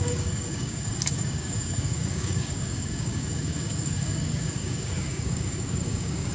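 Outdoor background with no animal calls: a steady low rumble under a thin, steady high-pitched insect drone, with a faint click about a second in.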